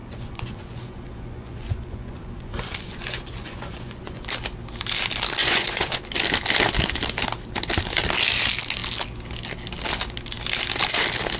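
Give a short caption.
Foil wrappers of 2017-18 Panini NBA Hoops basketball card packs crinkling and tearing as the packs are ripped open by hand, in repeated bursts.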